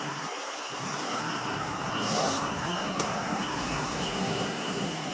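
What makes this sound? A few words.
frog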